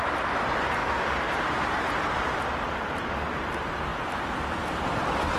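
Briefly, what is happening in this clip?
Cars passing on a city road.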